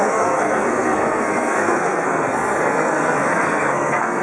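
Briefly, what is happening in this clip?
Loud, steady wind noise buffeting the microphone of a bicycle-mounted camera while riding, with city road traffic underneath.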